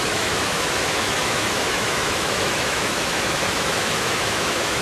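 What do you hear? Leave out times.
Mountain stream rushing and splashing over boulders in small cascades, a steady dense water noise.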